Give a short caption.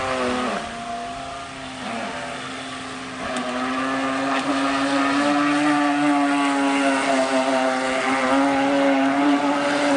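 Twin brushed 380 electric motors of a Heng Long 3837 RC speedboat whining at high speed.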